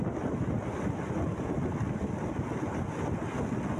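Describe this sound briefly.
Loud, steady wind rush buffeting the microphone of a camera on a moving motorcycle, with the bike's running and road noise underneath.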